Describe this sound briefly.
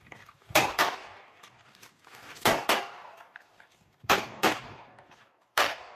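A shot timer's short start beep.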